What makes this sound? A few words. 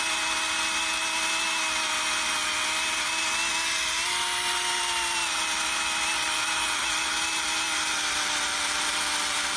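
electric chainsaw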